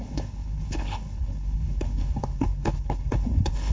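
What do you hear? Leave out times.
Cookware clinking and knocking at a small stone hearth.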